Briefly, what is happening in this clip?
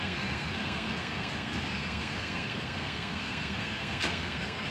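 Union Pacific freight train of covered hopper cars rolling past at steady speed, wheels running over the rails.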